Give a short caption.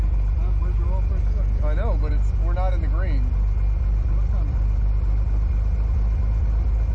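Cessna 175's piston engine running steadily at low power on the ground, heard from inside the cockpit with the propeller turning. It is an engine run made to bring out an oil leak.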